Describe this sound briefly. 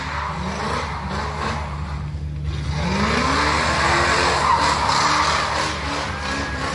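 A Corvette's V8 held at high revs, rising and falling several times over a steady low rumble, while its spinning rear tires squeal and hiss through a smoky burnout.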